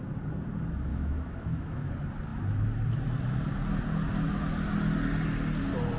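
A car's engine running close by as it slowly pulls out of a driveway and onto the road, the low rumble and tyre hiss growing louder toward the middle.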